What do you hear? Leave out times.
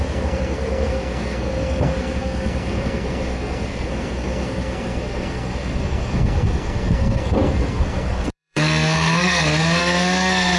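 A steady low engine hum.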